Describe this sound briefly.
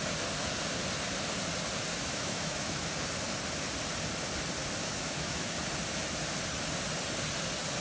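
Waterfall pouring into a pool.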